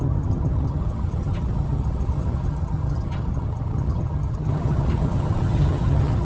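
Motorcycle running on the road with a steady low rumble, growing louder about two-thirds of the way through.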